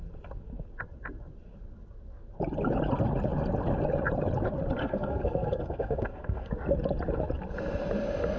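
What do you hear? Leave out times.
Scuba diver breathing through a regulator underwater: a short hissing inhale with a steady whistling tone.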